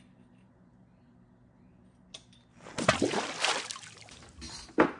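Metal parts being handled on a workbench: a faint hum, then a scraping, rustling stretch about three seconds in and a sharp clack near the end as a part is set down.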